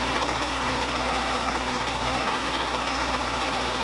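Small gasoline engine of a portable generator running steadily at a constant speed, with an even, unchanging pitch.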